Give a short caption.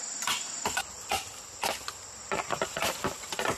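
A steady, high-pitched insect drone.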